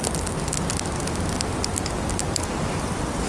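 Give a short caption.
Burning birch-bark tinder crackling, with many small scattered pops and two sharper snaps late on.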